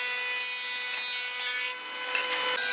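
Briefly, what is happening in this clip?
A combination woodworking machine running, planing and ripping boards.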